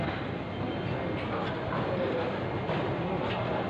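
A cleaver cutting through a stingray's wing on a wooden chopping block, a few short knocks and scrapes over a steady din of market chatter.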